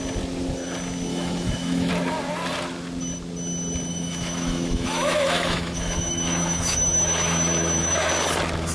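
Electric RC scale truck's motor and drivetrain whining steadily as it drives off a trailer onto gravel, with several short bursts of crunching as its tyres work over the stones.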